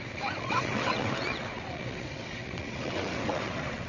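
Small waves breaking and washing up onto a sandy beach, with wind on the microphone. A few short high-pitched calls come about half a second to one and a half seconds in.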